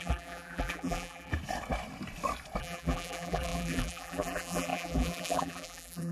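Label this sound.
dog splashing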